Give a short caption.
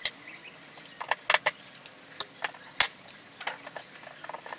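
Irregular small clicks and taps of a 3D-printed plastic coupler being handled and pushed onto a gear motor's keyed output shaft.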